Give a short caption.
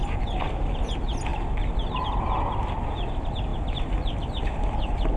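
A flock of chickens foraging and calling: many short, high, falling peeps scattered throughout, with some clucking.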